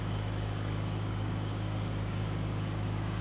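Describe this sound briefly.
John Deere 450C crawler dozer's diesel engine running steadily at about 1700 rpm while its transmission clutch pressure is being tested.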